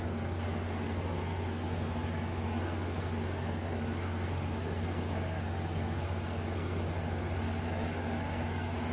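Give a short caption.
Daewoo P222LE V12 diesel engine of a Generac SD0600 600 kW generator set running at a steady, unchanging speed with a deep, even drone.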